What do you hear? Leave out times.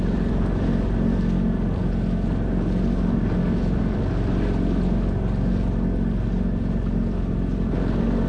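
Small outboard motor running at a steady speed, pushing an inflatable boat along, with water splashing along the rubber hull.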